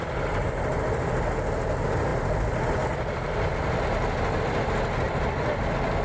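Combine harvester's diesel engine running steadily close by.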